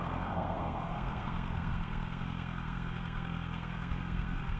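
BMW S1000RR's inline-four engine idling steadily while the bike stands in neutral.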